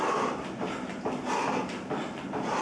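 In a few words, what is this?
breathing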